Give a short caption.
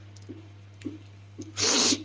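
Crying: four sharp, noisy sniffs and sobbing breaths through the nose.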